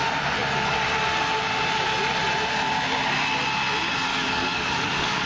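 Large radio-controlled scale model of an AS 332M1 Super Puma helicopter flying low and hovering just above the ground. Its rotors and drive make a steady whine with a constant high tone.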